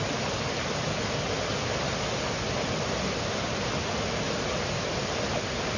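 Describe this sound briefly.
Shallow rocky stream rushing and splashing over boulders in a steady, unbroken wash of water noise.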